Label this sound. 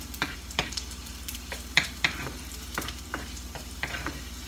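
frying garlic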